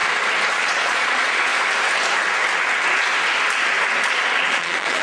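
Audience applauding steadily, many hands clapping together in a large gym hall.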